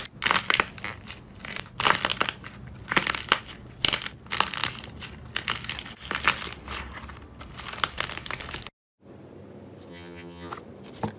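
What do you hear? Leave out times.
Hands squeezing, stretching and tearing thick fluffy slime, making dense, irregular crackling and popping.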